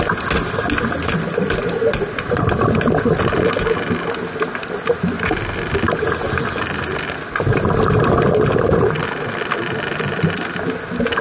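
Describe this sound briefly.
Scuba diver breathing through a regulator underwater.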